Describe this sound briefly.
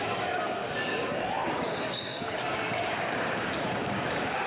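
Basketball game sound in a large gym: a ball bouncing on the hardwood court.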